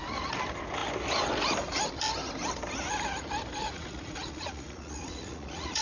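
Box-stock Traxxas Mudboss electric RC dirt-oval car running laps on loose dirt, with a whirring, gear-like drivetrain sound that rises for a moment about one and a half seconds in. A few sharp clicks come through it.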